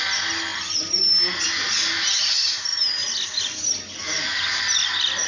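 Many caged parakeets and budgerigars calling at once: a dense, steady chatter of chirps and squawks, with short whistled notes cutting through.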